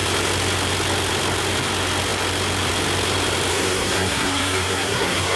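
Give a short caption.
Shvetsov ASh-82T fourteen-cylinder two-row radial engine of an Ilyushin Il-14T running steadily with its propeller turning: an even, unbroken low engine drone with a thin steady high tone over it.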